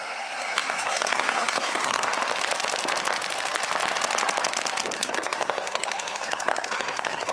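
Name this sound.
paintball marker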